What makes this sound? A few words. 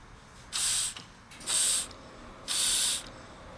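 blowing air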